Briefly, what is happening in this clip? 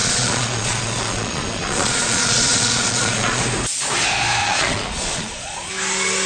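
CNC vertical mill's spindle running and cutting aluminium, with flood coolant spraying. A drill runs with a steady low hum and spray hiss.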